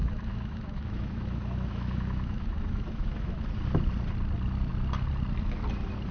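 Boat engine idling with a steady low rumble. A brief knock about four seconds in.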